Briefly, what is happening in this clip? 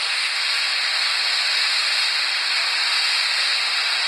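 Pet food production line machinery running, heard as a loud, steady hiss.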